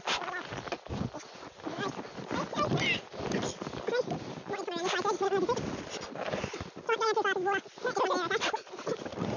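Short bursts of laughter and strained voices, with snow crunching and clothing rustling as two people heave at a snowmobile bogged in deep powder.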